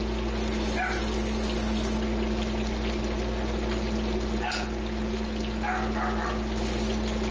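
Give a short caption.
Oil sizzling steadily as spring rolls and pork belly fry in pans, over a steady low hum.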